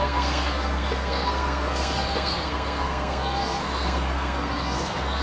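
Small birds chirping, short high chirps repeating throughout, over a steady low rumble.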